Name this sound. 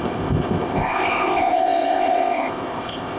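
cat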